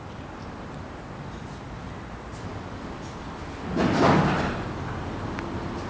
Pl. Sainte-Begge, Andenne, Belgique - Behind the church ambience
Workers leaving the church, echo from dogs barking, a woman passing by, a few cars.
Tech Note : Sony PCM-D100 internal microphones, wide position.